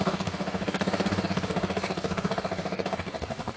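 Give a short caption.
ATV engine running at a steady idle with a rapid, even pulsing beat, the quad standing in river water up to its footrests.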